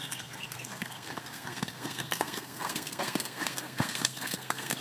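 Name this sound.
horse hooves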